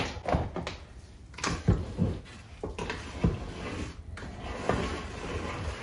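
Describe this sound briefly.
Wet glaze slurry sloshing and splashing in a bucket as it is mixed, with a few light knocks scattered through.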